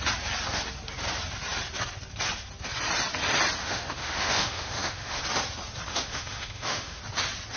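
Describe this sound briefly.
Dry leaves crackling and rustling, from a small fire of burning leaf litter and feet moving over the leaves, with many sharp crackles throughout over a steady low rumble.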